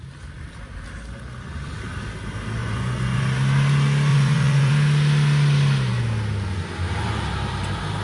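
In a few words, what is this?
car engine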